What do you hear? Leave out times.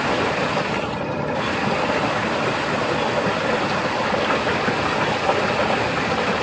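Steady rushing outdoor background noise with no distinct events.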